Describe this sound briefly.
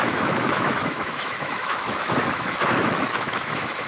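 Passenger train running at speed, heard from an open coach window: a steady rumble of wheels on the track mixed with gusty wind buffeting the microphone.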